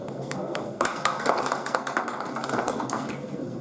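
Murmur of a crowd of voices, then a burst of hand clapping from a group of people starting about a second in and fading after about two seconds, at a lamp lighting.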